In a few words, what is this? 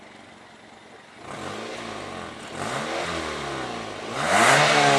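car engine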